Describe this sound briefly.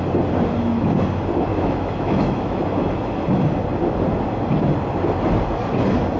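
Onboard running sound of a KiHa 120 diesel railcar.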